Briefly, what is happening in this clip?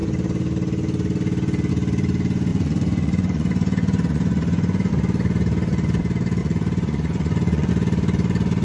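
Outrigger boat's engine running steadily as the boat motors along.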